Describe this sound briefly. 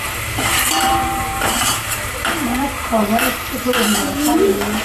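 A metal spoon stirring in a stainless-steel pot on a gas stove, clinking and scraping against the sides again and again, over the steady sizzle of onion, garlic and ginger frying inside.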